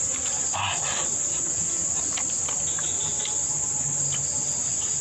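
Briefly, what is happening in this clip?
Steady high-pitched insect chorus running throughout.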